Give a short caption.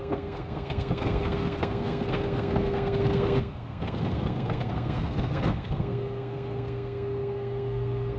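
A car crusher flattening a van.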